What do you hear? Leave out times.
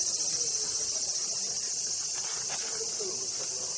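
Dense chorus of cicadas in the trees: a steady, high-pitched drone that never lets up.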